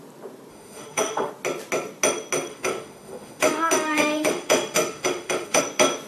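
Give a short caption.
Spoons tapping and clinking against dishes.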